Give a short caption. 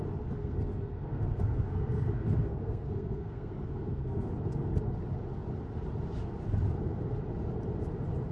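Steady low rumble of road and tyre noise inside a Tesla's cabin at highway speed.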